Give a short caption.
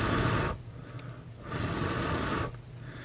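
A person breathing near the microphone.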